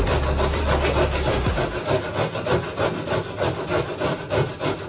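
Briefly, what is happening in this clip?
A carrot being grated by hand on a stainless steel box grater: quick, even rasping strokes.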